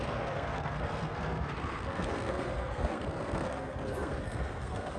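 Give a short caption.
Steady road and wind noise from a car travelling at road speed, with a fluttering low rumble of wind buffeting the microphone.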